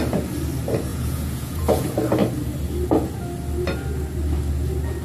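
Wooden spatula stirring boiled pasta in an aluminium pot, scraping and knocking against the pot at irregular moments, over a light sizzle from the oil in the pan.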